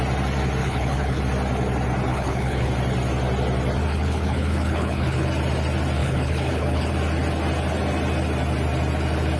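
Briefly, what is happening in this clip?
Heavy diesel engine running steadily under load as a loaded cattle truck is dragged slowly through deep mud.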